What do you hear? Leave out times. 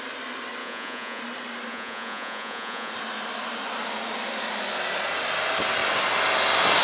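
A motor vehicle approaching and passing close by.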